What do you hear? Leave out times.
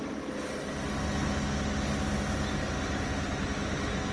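Tracked hydraulic excavator's diesel engine running steadily as it hoists a buried fuel tank out of its pit on a chain.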